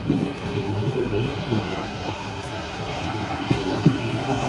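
Jet airliner engines running, a steady rushing noise that grows louder as the aircraft comes closer.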